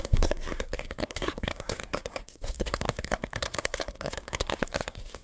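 A piece of paper crinkled and rubbed right on a microphone's grille, a dense run of crackles and sharp clicks.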